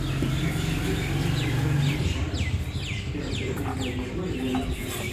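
A bird chirping: a run of quick downward chirps, a few a second. It starts over a low steady hum, which stops about one and a half seconds in.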